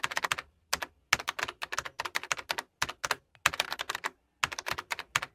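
Typing on a computer keyboard: runs of rapid key clicks broken by short pauses.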